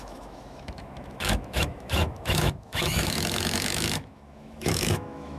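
Bosch cordless drill with a hex socket driving a roofing screw through a profile washer and rubber seal into corrugated iron roofing: four short bursts of the motor from about one and a half seconds in, then a steady run of just over a second around three seconds in, and one more short burst near the end.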